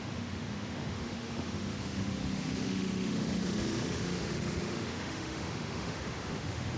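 A motor vehicle passing, its engine hum and tyre hiss swelling to their loudest about three and a half seconds in and then fading, over steady wind noise on the microphone.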